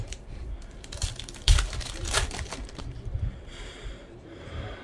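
Foil wrapper of a Panini Prizm soccer card pack crinkling and tearing as it is ripped open by hand, a quick run of crackles and rips that is thickest about two seconds in, then softer rustling.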